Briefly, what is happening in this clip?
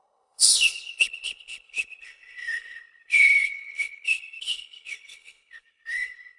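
A high whistling tone that holds and steps between a few pitches, with many short clicks scattered through it.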